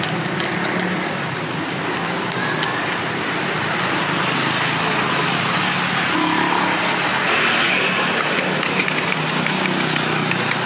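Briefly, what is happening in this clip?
Busy street ambience.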